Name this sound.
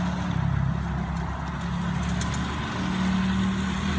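ATV engine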